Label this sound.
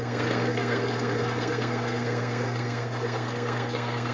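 metal lathe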